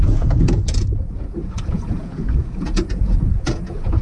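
Wind rumbling on the microphone aboard a small open boat at sea, with a few sharp knocks and clicks from fishing gear being handled. The loudest knock comes about three and a half seconds in.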